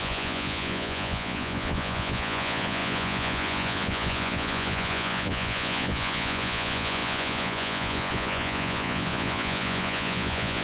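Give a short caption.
Wind buffeting a phone microphone.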